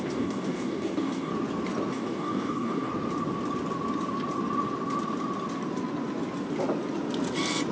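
Steady engine-like rumble with a faint whine that rises slightly and then falls away, and a short bright clink near the end.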